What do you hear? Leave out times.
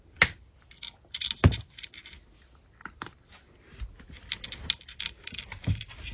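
Cat eating dry kibble from a wooden tray: irregular crunching and small clicks.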